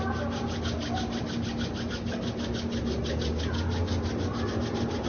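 Bare palms rubbed briskly together, a fast even swishing of skin on skin at about seven strokes a second, warming the hands for eye palming.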